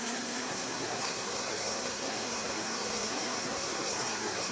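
Outdoor central air-conditioner condenser unit running: a steady whirring rush from its fan with a constant low hum underneath.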